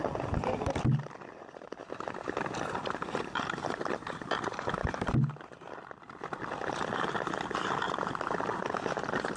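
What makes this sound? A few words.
ice skates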